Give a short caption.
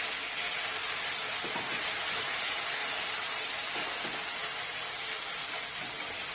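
Rohu fish steaks sizzling in hot oil as they shallow-fry in a kadhai, with light scrapes and taps of a steel spatula against the pan as the pieces are turned over.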